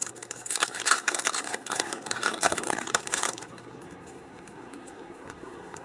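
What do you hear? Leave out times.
A foil trading-card pack wrapper being torn open and crinkled by hand.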